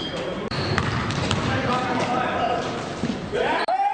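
Basketball game sounds in a gym: a ball bouncing on the hardwood, short sneaker squeaks and players' voices calling out. A rising call near the end is held into a sustained shout.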